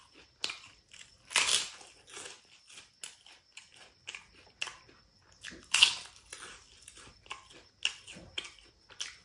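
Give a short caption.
Crunching and chewing of a crisp fried papad, close to the microphone.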